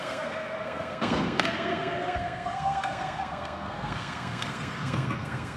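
Ice hockey game in an indoor rink: two sharp knocks from the play on the ice about a second in, over spectators' voices, with one long drawn-out shout in the middle.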